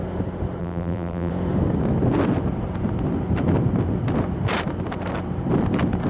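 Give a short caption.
Amtrak passenger train standing at a platform, its diesel locomotive running with a steady low hum.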